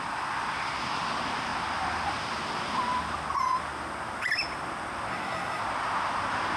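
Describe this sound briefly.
Juvenile grey butcherbirds calling.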